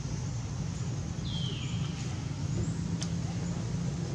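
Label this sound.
monkey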